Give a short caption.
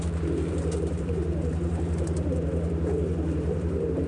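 Andhra tippler pigeons cooing, birds kept singly rather than in pairs, over a steady low mechanical hum with an even pulse that is the loudest sound throughout.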